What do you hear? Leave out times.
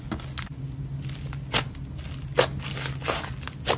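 Slime being pressed, squeezed and kneaded by fingers, giving irregular sharp crackles and pops over a faint low hum.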